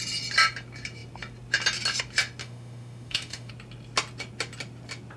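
Metal parts of a DRD Paratus .308 takedown rifle clicking and rattling as the upper assembly is fitted onto the lower receiver: several clusters of sharp metallic clinks with short ringing.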